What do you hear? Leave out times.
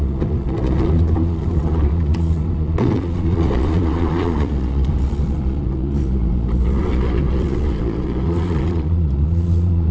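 Heavy equipment engines running steadily at idle, a wheel loader and a rear-loader garbage truck, with about eight short scrapes and knocks at irregular spacing as a trash bin and burnt debris are dragged and shoveled on the pavement.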